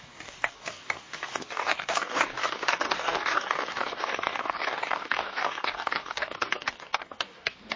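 Audience applauding: a few scattered claps at first, building to steady applause by about two seconds in, then thinning out near the end.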